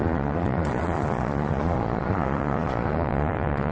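Steady wind noise on the microphone, an unbroken low rumbling rush.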